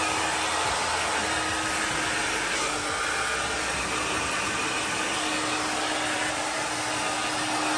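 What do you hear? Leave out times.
A hand-held Hot Tools hair dryer running steadily, blowing on a wet French bulldog's coat to dry it after a bath: a continuous rush of air with a faint low hum.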